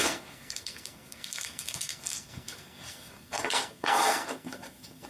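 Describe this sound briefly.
Plastic wrapping being pulled off a diecast model airliner by hand: irregular crinkling and rustling in bursts.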